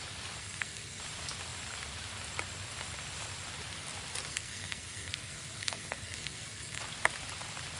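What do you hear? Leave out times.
Light rain falling on the river surface and the wooden boat: a steady hiss with scattered drop ticks. A thin high tone repeats in short, evenly spaced bursts over it.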